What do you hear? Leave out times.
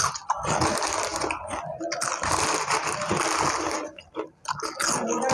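Close-up crunching and chewing of Kurkure, crisp fried corn snack sticks, in irregular bouts with a few sharp crunches, mixed with the rustle of the plastic snack packet as a hand rummages inside it.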